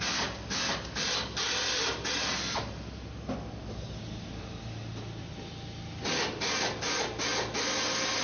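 Pneumatic air tool run in bursts: a few quick blips of the trigger, then longer runs, in two groups about three seconds apart. A steady low hum lies underneath.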